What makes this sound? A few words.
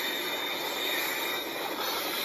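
train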